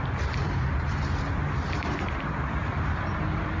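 Steady low background rumble, with a few faint clicks about halfway through.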